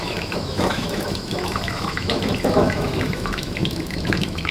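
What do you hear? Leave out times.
Hot broth dripping and splashing back into a pot as a whole boiled chicken is lifted out of it, with scattered small clicks and knocks.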